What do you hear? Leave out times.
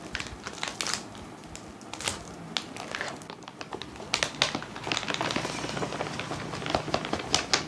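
Plastic protein-powder pouch crinkling and crackling as it is torn open at the top and the opening pulled apart by hand.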